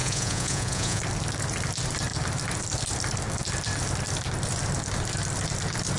Medium Light Rain
Some medium to light rain occurring outside of my apartment window.
Storm, Ambience, Dripping, Light, Rain